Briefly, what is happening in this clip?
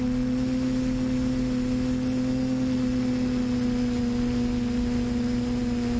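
TBS Discovery Pro quadcopter's brushless motors and propellers humming steadily in flight, heard close up from the camera it carries.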